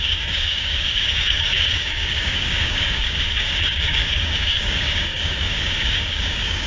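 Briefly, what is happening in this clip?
Skis sliding and scraping over groomed snow, a steady hiss, with wind buffeting the camera microphone as a low rumble.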